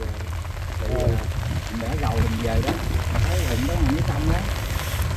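Steady rain falling on a field of pepper plants, with wind noise on the microphone and faint voices talking quietly in the background.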